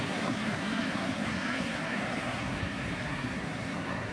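Tyres of a passing vehicle hissing on a wet road, a steady rushing sound that slowly fades as the vehicle moves away.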